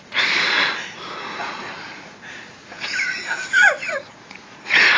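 A person's wheezing breaths: a loud hissing breath about half a second in and another near the end, with high, squeaky sliding vocal sounds in between.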